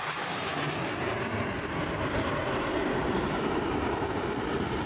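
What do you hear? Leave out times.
A Eurofighter Typhoon's twin EJ200 jet engines at high thrust during a low pass.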